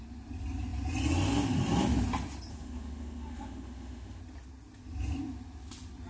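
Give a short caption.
Lifted Chevy S-10 rock crawler's engine running under load as the truck climbs a rock ledge.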